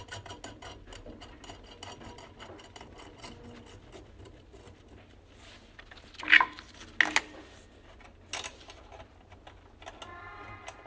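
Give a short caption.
Fairly quiet handling noise as a perforated steel pipe-support strap is fitted and bolted to a PVC drain pipe.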